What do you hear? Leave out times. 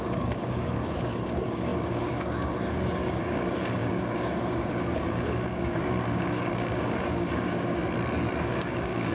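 Small 6–7 hp longtail engines of several ketinting racing boats running flat out, a loud, steady drone of overlapping engine notes with no letting up.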